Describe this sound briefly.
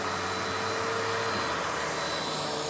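Bissell upright bagless vacuum cleaner switching on abruptly and running on carpet, with a steady high whine over its motor hum.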